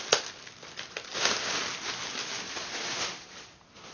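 Clear plastic bag crinkling and rustling as a folded t-shirt is pulled out of it, with a few sharp crackles; it dies away near the end.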